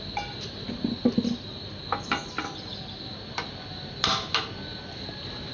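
A frying pan and cookware knock and clink against a portable gas stove in a string of separate sharp hits, the loudest two just past the middle. Crickets chirr steadily and high-pitched throughout.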